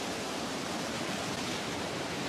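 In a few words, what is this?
ocean waves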